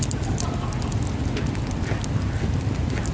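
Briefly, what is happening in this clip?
Wood campfire crackling.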